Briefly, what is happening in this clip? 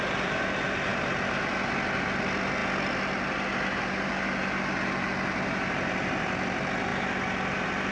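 A tractor-driven wheat thresher running steadily: a Massey Ferguson 375's diesel engine working under load to power the threshing machine, with the thresher's mechanism running along with it in a loud, even drone.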